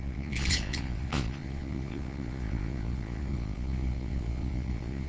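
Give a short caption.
A few small clicks and taps from a small diecast model car being turned over in the fingers.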